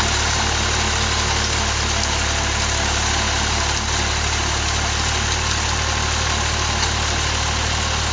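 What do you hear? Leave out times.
Tractor diesel engine running steadily under load as it drives a Cropking rotavator, the rotor blades churning wet soil, a loud continuous hum with a rough, noisy edge.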